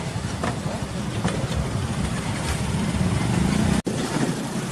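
Narrow-gauge train coaches rolling past close by: a steady low rumble of wheels on track with a few faint clicks. It cuts off abruptly about four seconds in, and a lighter running noise follows.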